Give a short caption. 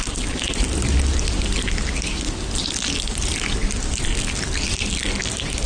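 Close-miked wet, sticky hand sounds: palms slick with a cream or gel being rubbed and pressed together, giving a dense, irregular run of small squelches and crackles.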